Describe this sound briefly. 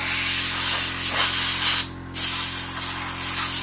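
Compressed-air blow gun hissing in loud blasts as dirt is blown off a chainsaw.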